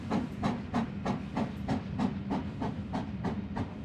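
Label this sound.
steam train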